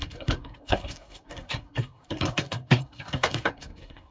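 A freshly landed fish flapping on a boat's deck mat: a quick, irregular series of slaps and thuds.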